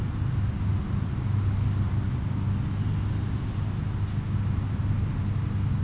Mallory Ave, Milwaukee, WI - Summer day on porch in Milwaukee
On our front porch on a summer day. Rode M3 pair -> Behringer Xenix 802 -> Olympus LS-10.